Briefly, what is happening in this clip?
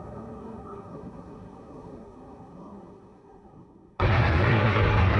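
Jet airliner engine noise in three parts. First a Boeing 737 MAX climbing away, its engine whine falling slowly in pitch.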